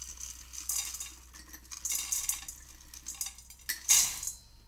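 Dry rolled oats pouring from a glass jar into a measuring cup in several short rustling spells, then tipped into a stainless steel mixing bowl with a louder rush about four seconds in.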